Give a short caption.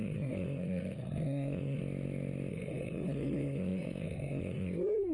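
Honda Grom's small single-cylinder engine running under way at a steady speed.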